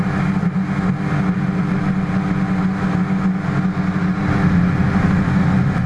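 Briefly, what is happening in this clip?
Hovercraft engine and fan running steadily while the craft cruises over water; the engine's tone shifts abruptly a few times.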